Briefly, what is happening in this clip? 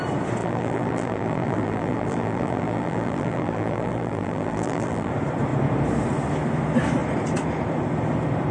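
Steady running noise heard inside an X73500 diesel railcar under way.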